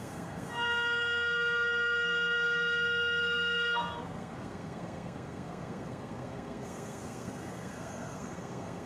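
Kintetsu Series 8A electric train at the platform: its horn sounds in one steady blast of about three seconds over the train's steady hum. Near the end a faint high whine starts from the traction motors as it begins to pull away.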